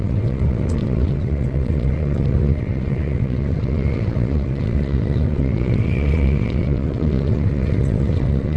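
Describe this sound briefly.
Steady rumble of a 700 series Shinkansen running at speed, heard inside the passenger cabin: wheel, track and running noise, with faint high whistling tones over it.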